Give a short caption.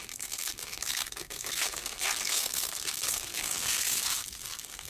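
Foil wrappers of 2018 Bowman baseball card packs crinkling and tearing as the packs are opened and the cards handled, in repeated bursts.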